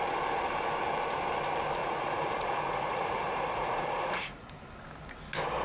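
Handheld gas torch flame hissing steadily. About four seconds in it drops away for roughly a second, then a sharp click and the hiss resumes.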